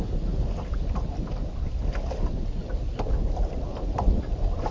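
Wind buffeting the boat-mounted microphone in a steady low rumble. Water laps against the boat's hull, with scattered light knocks and splashes.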